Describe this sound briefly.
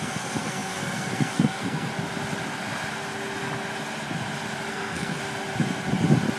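A boatyard travel lift's diesel engine running steadily as its slings hoist a sailboat out of the water.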